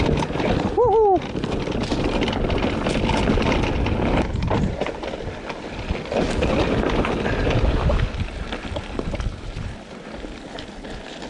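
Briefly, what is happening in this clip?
Mountain bike descending a rough enduro trail: tyres rumbling and crunching over stones, the bike rattling and clattering, and wind buffeting the microphone.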